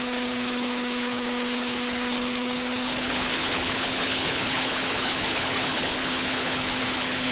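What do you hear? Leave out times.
Electric motor and propeller of a Parkzone T-28 Trojan RC plane in flight, a steady drone at one pitch, buried in loud wind rush over the plane-mounted camera's microphone.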